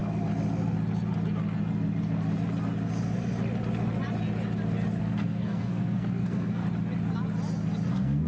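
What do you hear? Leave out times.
Alfa Romeo Disco Volante's V8 engine idling steadily.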